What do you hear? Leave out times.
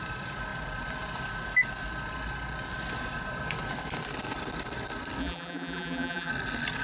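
Honda Jade dashboard controls being operated.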